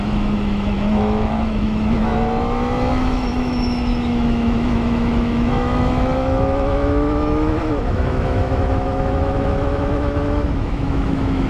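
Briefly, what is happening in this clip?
Kawasaki ZX-4RR's 399 cc inline-four running at a steady cruise of about 100 km/h through its stock catalysed muffler, the engine note climbing slightly a few times and settling, over steady wind and road noise.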